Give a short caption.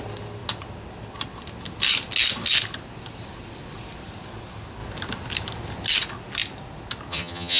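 Hand ratchet clicking in short runs of a few clicks each, separated by pauses, as the screws of an oil pump cover are turned in.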